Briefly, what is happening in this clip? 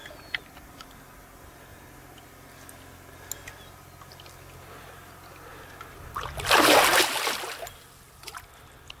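Hooked lake trout thrashing and splashing at the surface in shallow water, in several loud bursts.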